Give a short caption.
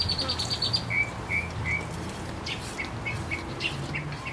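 Songbirds singing.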